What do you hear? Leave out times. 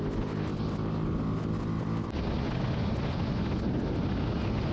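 A Yamaha 155 cc single-cylinder sport motorcycle engine running at high revs at top speed in sixth gear, under heavy wind noise.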